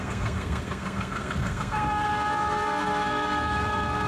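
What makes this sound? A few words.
locomotive horn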